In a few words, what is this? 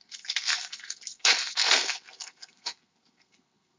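card pack wrapper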